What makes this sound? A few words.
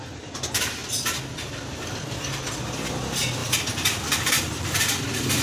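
knocking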